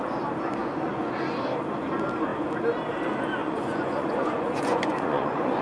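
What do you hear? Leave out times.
Indistinct passenger chatter inside an MRT train carriage, over the train's steady running noise in a tunnel.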